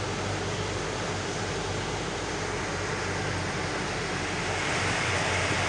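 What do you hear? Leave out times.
Truck's diesel engine running steadily under a low hum, with road and wind noise inside the cab.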